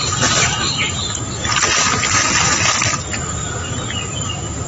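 Loose soil and small stones scraped and scooped by hand and a small digging tool, a run of scratchy rustles that is loudest from about two to three seconds in.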